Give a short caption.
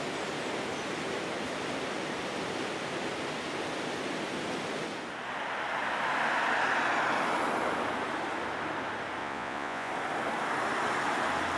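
Road traffic on a town street.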